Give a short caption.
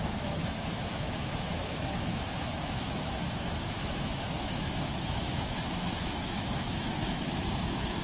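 Large waterfall, a heavy flow of river water pouring over rock ledges into a churning pool, making a steady rushing noise.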